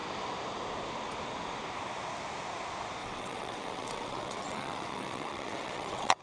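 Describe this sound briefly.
Steady rush of a whitewater river below.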